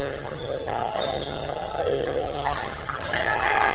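Table tennis balls clicking off bats and tables in a large sports hall, with players' voices talking over them.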